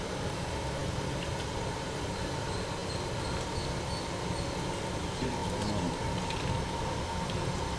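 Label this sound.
background noise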